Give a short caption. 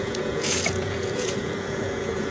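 Soldering work on a TV circuit board.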